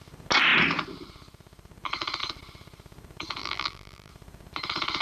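Three-cushion billiard shot: a sharp crack of the cue striking the cue ball about half a second in, the loudest sound, with a brief ring after it. Three fainter, evenly spaced sounds follow.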